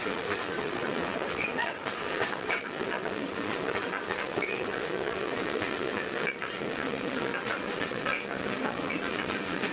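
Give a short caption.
Railway passenger coach running at speed, heard from inside: a steady rumble with the wheels clicking over rail joints.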